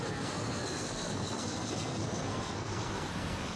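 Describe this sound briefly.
Twin-engine Airbus A320-family jet airliner on final approach passing low overhead.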